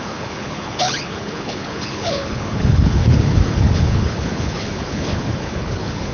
tree noise at Fuchsloch, Muggenhof/Nürnberg
Nuremberg, Germany, April 2011